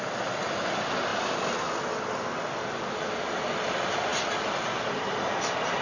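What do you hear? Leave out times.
Street traffic as military Humvees and a cargo truck drive past, engine and tyre noise.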